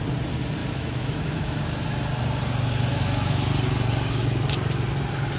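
Low, steady engine hum, like a motor vehicle running nearby, growing louder in the middle and easing off near the end, with a short click about four and a half seconds in.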